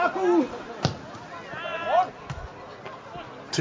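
Players shouting across a grass football pitch, with two sharp thuds of a football being kicked, one about a second in and one near the end.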